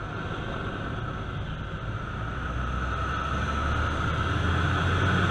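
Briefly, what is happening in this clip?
Zlin 50 aerobatic plane's engine, propeller and rushing air heard from inside the cockpit, with a steady high whine over a low rumble. It grows steadily louder as the plane points nose-down toward the ground.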